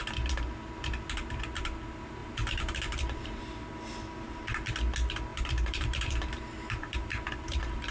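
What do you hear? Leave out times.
Typing on a BM43 40% mechanical keyboard fitted with Ms Piggy switches.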